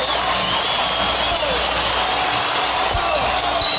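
Large outdoor festival crowd: a steady wash of crowd noise with scattered distant voices, and a few high, sliding tones now and then.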